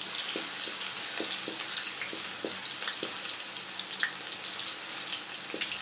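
Chopped garlic sizzling and crackling in hot oil in an aluminium karahi, with a wooden spoon knocking against the pan several times in the first half.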